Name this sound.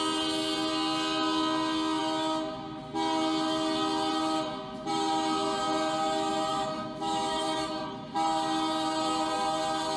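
train horn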